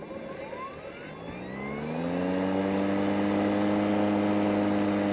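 Kobalt 40V Max brushless 20-inch mower's blade motor starting up: a rising whine over about two and a half seconds that levels off into a steady hum as the blade reaches full speed.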